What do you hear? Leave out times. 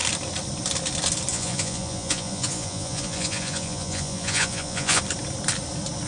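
Food sizzling and crackling as it cooks.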